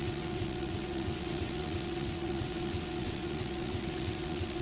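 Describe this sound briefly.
Blank videotape playing back: a faint, steady hum tone over even hiss, unchanging throughout.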